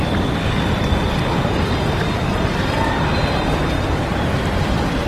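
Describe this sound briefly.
Long double-stack container freight train rolling across a steel trestle bridge: a steady, heavy rumble of wheels on rail, with a thin high-pitched squeal that comes and goes over it.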